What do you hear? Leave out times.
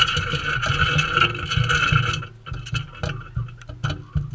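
Galahs feeding right at the microphone: dense tapping, scraping and crunching of beaks on seed and the feeding ledge, with low bumps and rumble as the birds jostle close.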